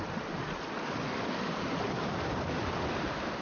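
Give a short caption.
Sea waves washing against shoreline rocks.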